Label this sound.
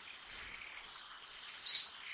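bird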